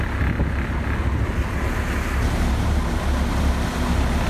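Wind on the microphone over the steady low rumble of a motor boat under way, with water rushing past the hull.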